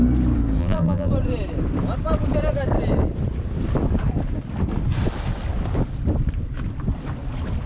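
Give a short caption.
Steady wind buffeting the microphone over open sea, with waves washing against a small fishing boat's hull; brief voices of the crew come through now and then.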